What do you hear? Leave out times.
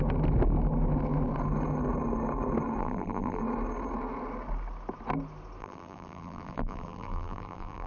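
Riding noise from a bicycle-mounted camera: wind buffeting the microphone and road rumble.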